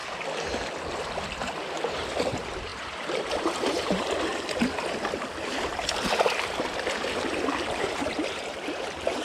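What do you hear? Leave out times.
River water rushing close by, with scattered splashes while a hooked brown trout is played and netted.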